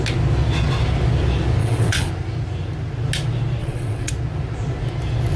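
Metal tweezers clicking against a phone's frame and loudspeaker assembly as the parts are prised apart: four short sharp clicks, the loudest about one and a half seconds in, over a steady low rumble.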